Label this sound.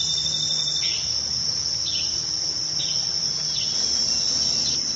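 insects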